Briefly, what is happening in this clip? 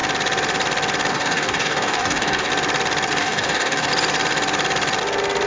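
Film projector running, a rapid, steady mechanical clatter with a faint steady whine.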